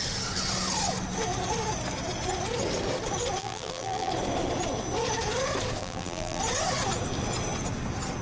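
Electric motor and gearbox of a small-tire RC rock crawler whining, the pitch rising and falling again and again as the throttle is worked to creep it over rocks.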